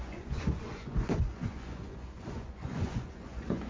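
Scattered knocks, bumps and rustles of a person moving about a small wooden room and handling bags, with a sharp knock right at the start.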